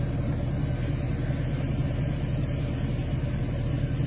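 Engine of a large vehicle idling close by, a steady low rumble.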